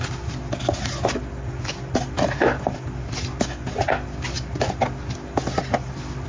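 CD single card sleeves being handled and set into a white cardboard box: irregular light taps and scuffs of card on card, with two sharper knocks about two and a half and three and a half seconds in.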